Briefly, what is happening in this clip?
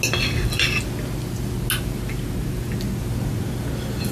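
Metal fork clinking against a dinner plate.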